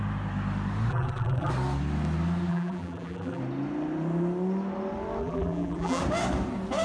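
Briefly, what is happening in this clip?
A high-performance car engine accelerating hard, its pitch climbing and dropping back through several gear changes, with sharp cracks around the shifts.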